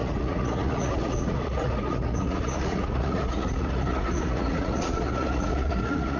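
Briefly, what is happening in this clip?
Indian Railways express train running through a tunnel, heard from an open coach doorway: a loud, steady rumble of wheels on rail, closed in by the tunnel walls.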